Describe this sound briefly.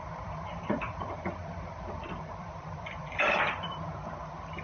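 Kitchen handling sounds: small clinks and knocks of dishes and utensils.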